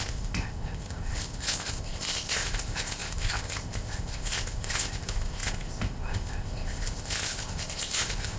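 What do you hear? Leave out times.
Wrappers of 2020-21 Panini Contenders Basketball packs being torn open and crinkled by hand: an irregular run of short tearing and rustling sounds.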